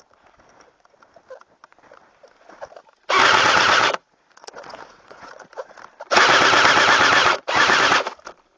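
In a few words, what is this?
airsoft gun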